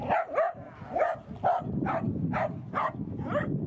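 A small dog, a dachshund, barking about eight times in quick succession, roughly two sharp yaps a second.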